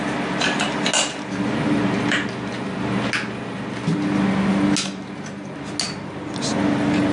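Light clicks and knocks of plastic wiring connectors and loom being handled and pushed into place against a metal frame, about five sharp clicks in all, with a low steady hum behind them.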